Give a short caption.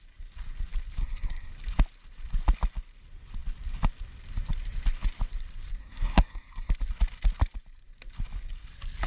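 Mountain bike riding fast down a rough dirt trail: a constant, irregular clatter of knocks and rattles as the bike hits bumps and roots, with wind rumbling on the microphone.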